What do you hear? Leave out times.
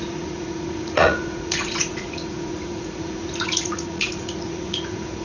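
Sugar syrup poured in a thin stream from a stainless steel pot onto a soaked sponge cake in a glass baking dish, trickling and splashing.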